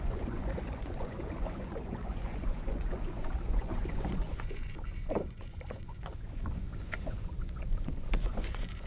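Kayak on the water with wind on the microphone: a steady low rumble with scattered small knocks and clicks of fishing gear being handled against the hull.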